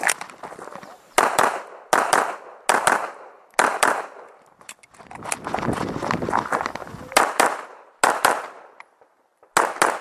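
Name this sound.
handgun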